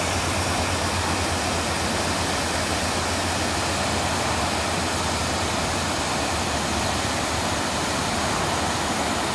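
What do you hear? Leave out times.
River rapids rushing steadily, a continuous even noise with a low rumble underneath.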